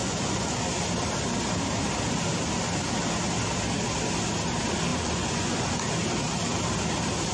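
Airbus A320's CFM56 jet engines running at low taxi thrust: a steady rushing hum with a faint whine, cutting out abruptly right at the end.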